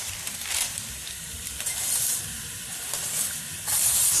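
Diced chicken, onion and garlic sizzling in olive oil in a pan, stirred with a wooden spoon, with a few sharp scrapes and clicks. The sizzle surges louder about two seconds in and again near the end as minced jalapeño is scraped off parchment paper into the pan.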